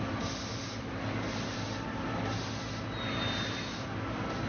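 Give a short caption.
Amada Vipros Z turret punch press and its automatic tool changer running.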